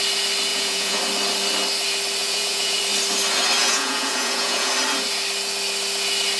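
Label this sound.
grinder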